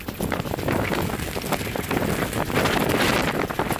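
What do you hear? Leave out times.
Mountain bike rolling fast downhill over rocky dirt singletrack: steady tyre-on-gravel noise with rattling knocks and wind on the microphone.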